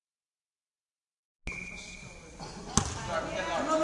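Silence for the first second and a half, then sports hall sound cuts in abruptly. A handball bounces once, sharply, on the wooden floor about three seconds in, and players' voices follow.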